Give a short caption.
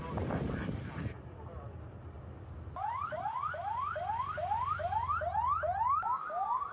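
Vehicle engines idling as a low rumble.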